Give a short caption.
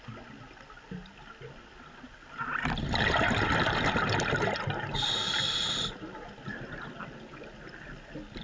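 Scuba diver breathing through a regulator.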